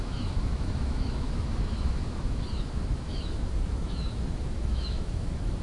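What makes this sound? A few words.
animal call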